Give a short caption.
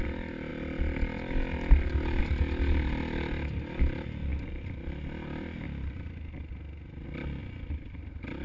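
Honda CRF150F dirt bike's single-cylinder four-stroke engine running under load on a rocky climb, its note rising and falling with the throttle. Heavy wind buffeting on the helmet microphone and scattered knocks from the bike jolting over rocks.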